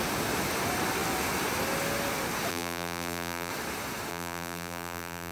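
Ocean surf: a steady rush of breaking waves that slowly fades out near the end.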